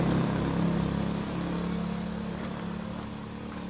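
A vehicle engine's steady low hum, slowly fading away.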